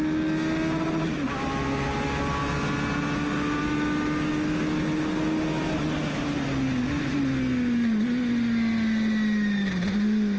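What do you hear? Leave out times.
Osella PA9/90 sports-prototype racing engine heard from the cockpit, running hard at high revs under full acceleration through a hillclimb run.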